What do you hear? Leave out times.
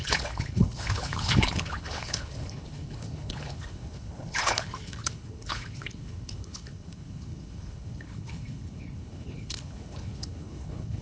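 Sloshing, trickling and dripping of shallow muddy water as plants are pulled up by the roots and a person wades through it, with scattered small splashes.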